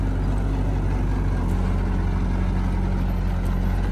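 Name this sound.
bulldozer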